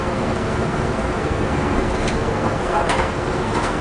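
Steady workshop noise: a continuous low roar with a faint hum, and a few light clicks in the second half.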